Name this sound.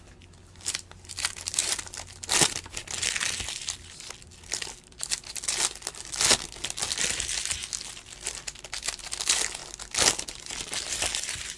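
card pack wrapper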